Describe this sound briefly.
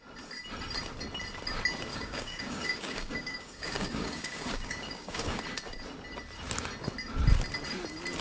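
A small bell on a pointing dog's collar jingling steadily as the dog moves, over crackling and rustling of brush and leaves underfoot as a hunter pushes through the undergrowth.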